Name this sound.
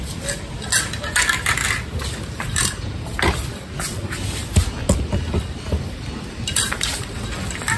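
spray can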